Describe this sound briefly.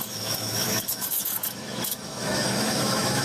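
Espresso machine steam wand steaming milk in a stainless steel pitcher, the aerating stage of milk texturing for latte art.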